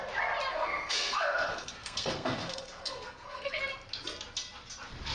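Husky-type dog whining and yipping, with pitched, wavering calls in the first second or two that then grow quieter and more broken.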